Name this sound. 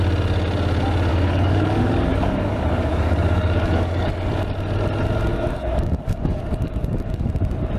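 motorcycle engine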